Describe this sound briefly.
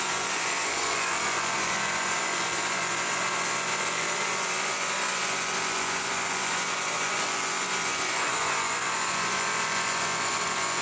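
Handheld electric buffer running steadily with its buffing pad pressed against an aluminum truck rim, a continuous motor whine with rubbing noise.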